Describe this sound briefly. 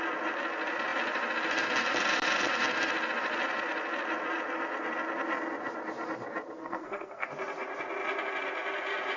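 A coin spinning on its edge on a wooden tabletop.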